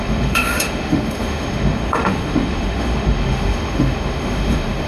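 Metal spoon clinking lightly three times, each tap ringing briefly, as syrup is spooned from a pot over cookies. Under it is a faint low background.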